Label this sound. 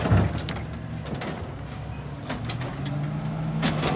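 garbage truck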